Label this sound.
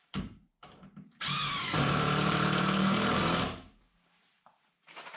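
drill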